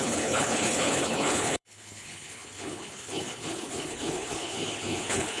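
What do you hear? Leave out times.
Compressed-air spray gun hissing steadily over the drone of a running air compressor as paint is sprayed.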